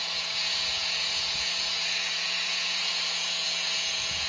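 Corded angle grinder running steadily with its disc against 1.5-inch PVC pipe, grinding the plastic down: an even, high hiss with a steady hum under it.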